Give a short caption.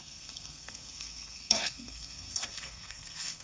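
Metal spatula scraping and knocking against a frying pan while stirring grated coconut as it toasts for bukayo.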